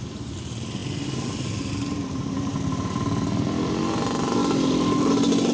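Motor scooters and motorcycles riding slowly past at low revs, their engines growing louder over the second half as they approach.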